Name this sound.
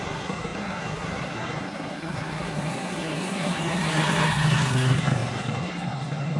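vehicle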